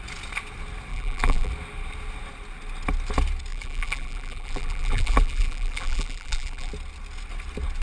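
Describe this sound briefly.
Downhill mountain bike ridden fast over a rocky trail: a steady wind rumble on the helmet-mounted camera's microphone, with frequent irregular clatters and knocks as the bike hits rocks and bumps.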